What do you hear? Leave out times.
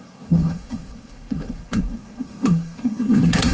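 Hand-fitting a lock nut on the rear-light bolt of a Solex moped's rear mudguard.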